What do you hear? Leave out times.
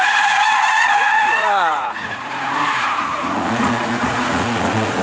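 A car drifting: its engine revving up and down again and again, with tyres squealing as it slides sideways.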